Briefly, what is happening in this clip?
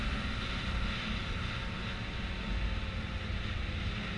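Snowmobile engine running under way.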